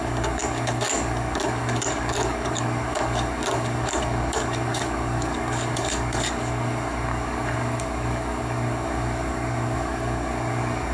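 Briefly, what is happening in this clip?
Knife blade scraping and nicking through a copper trace on an LCD panel's control board, cutting the VGL supply line.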